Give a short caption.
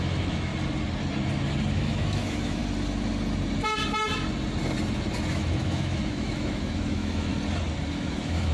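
Steady diesel engine and road noise inside the cab of an Ashok Leyland Dost pickup truck on the move.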